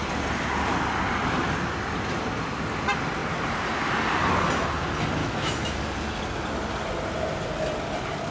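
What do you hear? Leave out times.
Heavy diesel trucks and motorcycles passing on a busy road: engine and tyre noise swelling and fading as each vehicle goes by.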